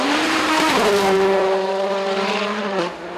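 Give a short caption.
Rally cars driven flat out on gravel stages, one after another, their engines revving up and dropping back again and again through gear changes and lifts, with the hiss of tyres and gravel underneath.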